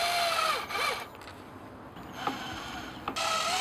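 Power drill driving self-tapping sheet metal screws into a screen frame: the motor whines through a run that slows and stops about a second in, and a second run starts near the end.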